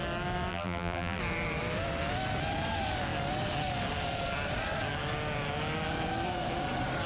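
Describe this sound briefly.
Loud, continuous motor noise in several pitches that waver up and down without a break, rising and falling with the throttle.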